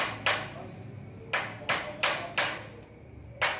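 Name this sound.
hammering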